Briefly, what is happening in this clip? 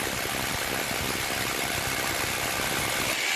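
Rotary hammer drill in hammer mode, a masonry bit hammering and boring into a brick wall.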